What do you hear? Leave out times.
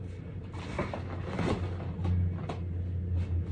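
Rustling and crinkling of a gift bag as a hand rummages inside it, with scattered light crackles and clicks.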